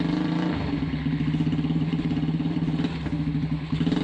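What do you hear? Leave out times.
Custom motorcycle's single-cylinder air-cooled engine idling steadily, its exhaust beating in an even pulse.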